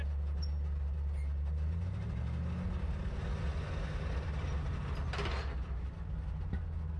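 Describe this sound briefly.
Side-loader log truck's engine idling steadily.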